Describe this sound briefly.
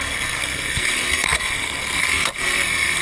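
Yamaha enduro motorcycle's engine running and revving as it rides over a rough trail.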